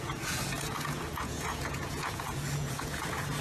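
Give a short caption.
Light, irregular clicks and taps from handling a hot glue gun and the thin plastic of a soda-bottle face shield while gluing its tabs.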